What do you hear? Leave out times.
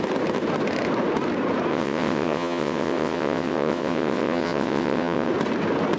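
Professional fireworks display, with fountains and aerial shells going off in a dense, unbroken barrage of crackling and bangs.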